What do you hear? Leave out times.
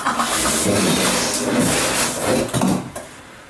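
Cardboard parcel and packing being handled and opened.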